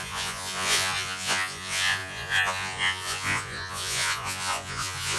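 Water splashing and sloshing in a plastic tub as a small dog sitting in it moves about, in irregular splashes, with water spilling over the rim.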